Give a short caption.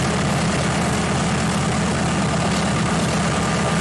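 CAC Boomerang fighter's Pratt & Whitney Twin Wasp radial engine idling steadily after start-up, a deep even running note with a thin high whine over it.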